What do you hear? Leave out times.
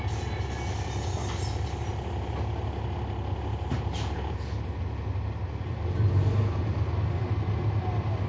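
Cummins ISL9 inline-six diesel of a NABI 40-SFW transit bus running under way, heard from on board as a steady low drone with rattles.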